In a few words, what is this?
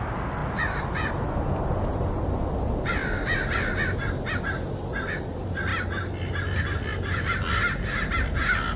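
animal calls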